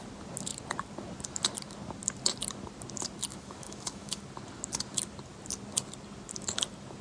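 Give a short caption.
Close-miked wet mouth sounds.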